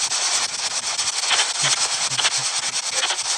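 Spirit box scanning through radio frequencies: a steady hiss of static chopped into rapid short pulses, with faint snatches of a low voice about one and a half seconds in.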